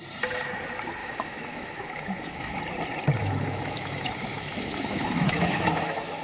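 Water gurgling and bubbling in a steady wash, with scattered small clicks, starting to fade out near the end.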